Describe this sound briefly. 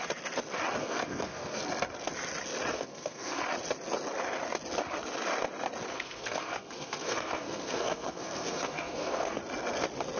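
Skateboard wheels rolling on concrete and asphalt, a continuous rough rumble broken by frequent sharp clacks of the board against the ground.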